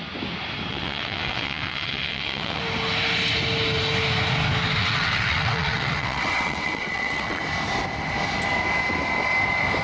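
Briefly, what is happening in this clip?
Airbus A320 jet engines during its landing roll down the runway.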